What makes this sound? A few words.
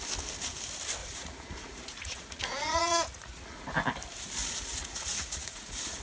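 sheep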